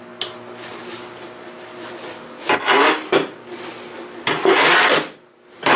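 Table saw rip fence being slid over the plywood tabletop, wood and metal rubbing in about five short scraping strokes from about two and a half seconds in, over a faint steady hum.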